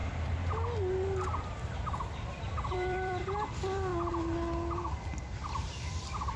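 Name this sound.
animal call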